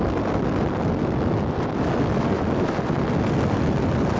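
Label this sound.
wind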